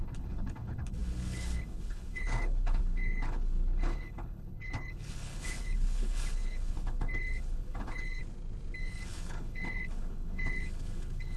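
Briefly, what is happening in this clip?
Cabin sound of a light truck driving, with the engine running and road rumble.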